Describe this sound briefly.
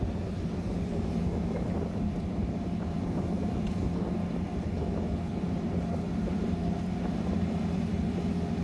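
Tata Hitachi Zaxis 220 hydraulic excavator's diesel engine running steadily under load as it digs and swings a loaded bucket, its pitch shifting slightly with the work.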